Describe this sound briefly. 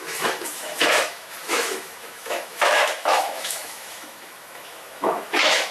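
Plastic toy dump truck knocking and scraping on a hard floor as a baby monkey tips it and lifts its dump bed.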